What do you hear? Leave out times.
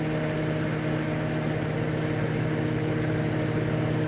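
A steady electrical hum with a light fan-like hiss, unchanging throughout, with a couple of faint ticks.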